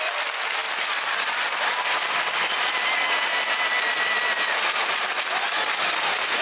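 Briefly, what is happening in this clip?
Large baseball stadium crowd clapping and cheering, a dense steady patter of applause with a few drawn-out higher calls carrying above it.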